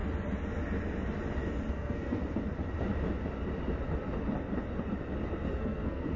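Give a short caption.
Amtrak GE P42DC diesel-electric locomotive passing at a grade crossing.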